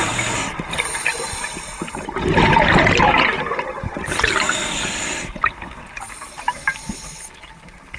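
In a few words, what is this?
diver bubbles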